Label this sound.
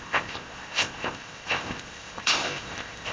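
footsteps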